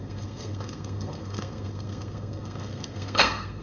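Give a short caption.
Bread toasting in garlic butter in a frying pan, with a faint crackling sizzle.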